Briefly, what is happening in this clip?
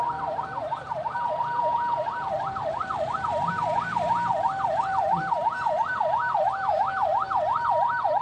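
Several patrol-vehicle sirens sounding at once.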